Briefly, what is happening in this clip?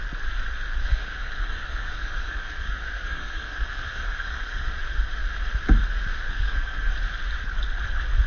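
Steady rushing of shallow river rapids around a canoe, with wind rumbling on the microphone.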